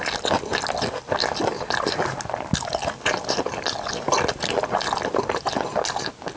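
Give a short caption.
A person chewing crispy fried pork tangsuyuk in sauce close to the microphone.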